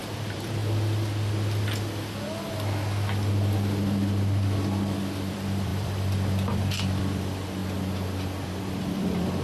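A few small clicks and taps of a screwdriver and stiff solid-core electrical wire being worked into the terminals of a plug end, the sharpest pair about six and a half seconds in, over a steady low hum.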